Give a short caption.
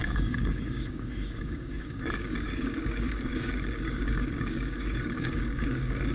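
Mountain bike riding over a rough, snow-patched dirt trail: a steady low rumble of tyres and rattling bike.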